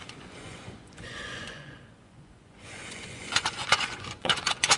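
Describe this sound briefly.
Hard plastic parts of a transforming robot toy being handled.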